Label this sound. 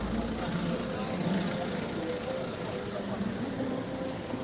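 car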